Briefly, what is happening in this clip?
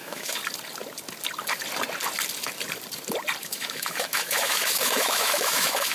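Vizslas wading through shallow muddy puddle water: a patter of small splashes and squelches from their paws.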